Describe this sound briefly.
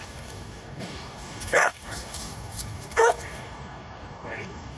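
Rough Collie barking close by.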